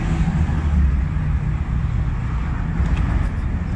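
Steady low rumble of street traffic, swelling briefly about a second in.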